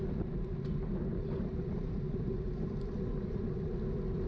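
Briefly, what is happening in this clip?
Motorcycle cruising at low, steady speed: an even engine drone mixed with wind rushing over the camera microphone, with no gear changes or revs.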